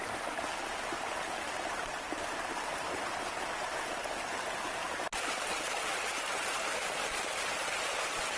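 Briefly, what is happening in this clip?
A small trickle of rain run-off splashing down a steep, leaf-strewn bank over stones, a steady close trickling rush.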